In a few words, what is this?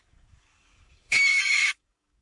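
weasel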